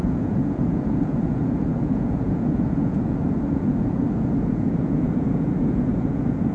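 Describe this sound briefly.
Steady low roar of a Boeing 737 airliner in cruise flight, engine and airflow noise heard inside the cabin.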